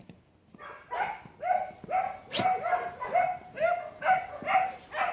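A dog barking in a steady run of short, pitched barks, about two a second, starting about half a second in.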